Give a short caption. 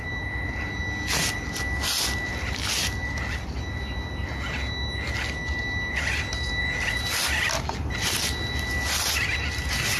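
1/18-scale RC crawler's small electric motor and gearbox whining steadily as it crawls over leaves and grass, with a low rumble underneath.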